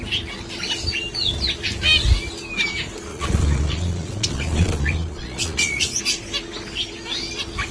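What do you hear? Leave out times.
Budgerigars chirping and chattering in many short rising and falling calls, with scattered sharp clicks.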